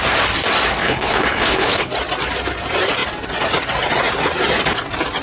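Gift wrapping paper crinkling and tearing as a present is unwrapped by hand, in irregular rustles and rips, the loudest a little under a second in.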